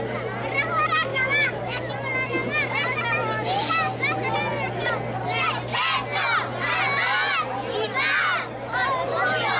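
A group of young children's voices raised together in chorus, many voices overlapping, with a steady low hum underneath.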